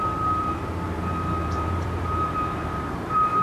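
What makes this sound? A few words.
backup alarm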